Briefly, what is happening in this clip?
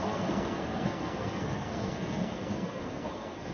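Arriva Trains Wales Class 150 Sprinter diesel multiple unit passing close by, its underfloor diesel engine and wheels rumbling on the rails with some clickety-clack.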